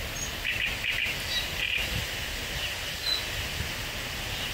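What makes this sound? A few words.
bird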